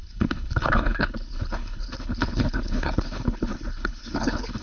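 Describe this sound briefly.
Footsteps climbing stone steps, irregular knocks over a steady low rumble of wind and movement on the body-worn camera's microphone.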